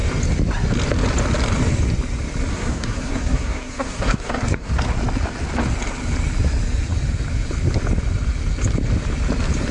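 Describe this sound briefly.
Wind buffeting the microphone and tyres rumbling over rough dirt during a fast downhill ride.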